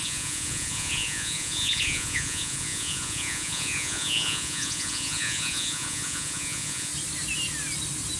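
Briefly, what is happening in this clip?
Small birds chirping and calling all through, many short, quick, mostly falling notes overlapping one another, over a steady hiss and a faint low hum.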